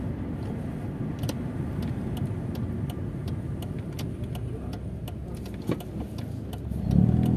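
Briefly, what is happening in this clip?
Mercedes-Benz car driving slowly along a street, heard from inside the cabin: a low engine hum and road noise with scattered light clicks and rattles.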